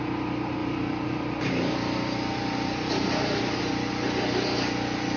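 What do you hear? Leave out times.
Plastic packaging and bubble wrap crinkling and parts knocking as a solar wall lamp is unpacked and handled, over a steady background hum.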